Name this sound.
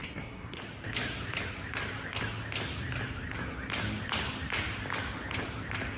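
jump rope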